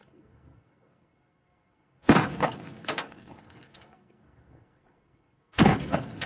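Two rifle shots from a .45-70 Government, about three and a half seconds apart. Each is a sharp crack followed by a rolling echo that dies away over about a second.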